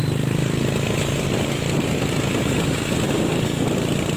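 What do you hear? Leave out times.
Motorcycle riding along a road: its engine running steadily under a dense rumble of wind and road noise.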